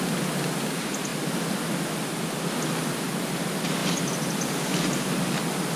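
Steady wind noise rushing over the microphone, with a few faint, short high ticks in the second half.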